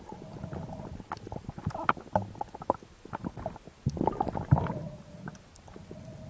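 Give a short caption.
Muffled underwater sound through a camera housing: a low rumble of water movement with scattered clicks and knocks and a few louder swishes.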